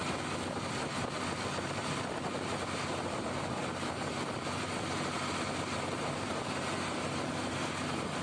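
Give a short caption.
Ford 3600 tractor's three-cylinder engine running steadily at full speed as the tractor drives along the road, its note holding constant throughout.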